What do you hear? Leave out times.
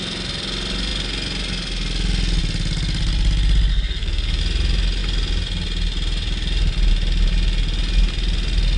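BSA C15 Star 250's single-cylinder four-stroke engine running steadily at low road speed.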